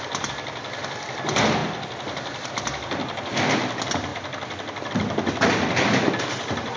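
Automatic bottle labeling machine running, its conveyor carrying glass sauce jars through the labeler, a steady mechanical clatter with louder swells every second or two.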